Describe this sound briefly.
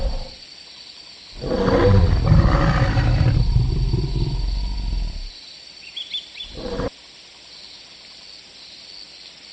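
Monkeys calling: a run of short, high-pitched squeals and chirps.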